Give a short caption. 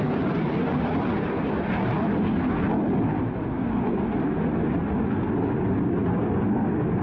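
Eurofighter Typhoon FGR4's twin EJ200 turbofans running loud through an aerobatic display, a steady jet roar.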